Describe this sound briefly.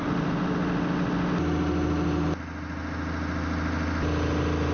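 Kobelco K907-LCII excavator's diesel engine running at idle just after starting, for a test run to check the newly plumbed hydraulic lines for leaks. Its sound shifts abruptly several times.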